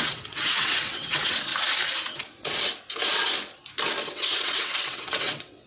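Crisp microwave-baked potato chips crackling and crunching as hands press and break them apart on butter paper, with the paper crinkling under them. The crackle comes in several bunches with short pauses between, and it is the sign that the chips are fully crisp.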